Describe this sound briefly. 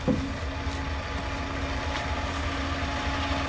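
Scania 770 V8 tractor unit idling steadily, the engine rumble growing gradually louder.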